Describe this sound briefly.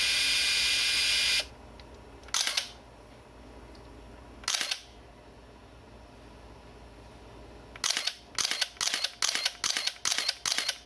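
Contax N1 35mm autofocus SLR film camera.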